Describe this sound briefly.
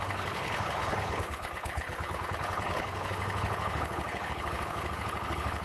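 Kohler K321 14 hp single-cylinder engine running steadily on its test run after a carburetor rebuild and new points and condenser.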